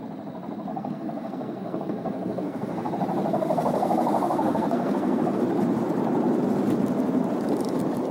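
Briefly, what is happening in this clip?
Gauge 1 model train rolling along the garden track, its wheels rumbling on the rails.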